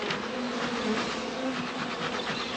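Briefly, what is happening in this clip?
Honeybees buzzing over an opened hive, a steady hum that wavers slightly in pitch.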